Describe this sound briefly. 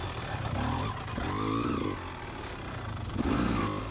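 1999 Honda CR250R single-cylinder two-stroke dirt bike engine under throttle on rough trail.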